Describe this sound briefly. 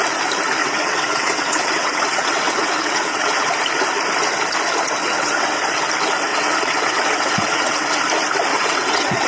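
Shallow river flowing over rocks.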